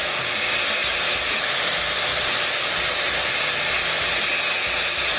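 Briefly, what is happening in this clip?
Handheld electric angle grinder running steadily with a high whine, its abrasive disc grinding down the edge of an acrylic turn-signal lens to make it fit.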